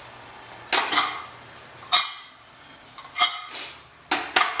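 Stainless steel pressure cooker and its lid clanking as they are handled: single sharp metal knocks with a short ring about a second apart, then a quick run of them near the end.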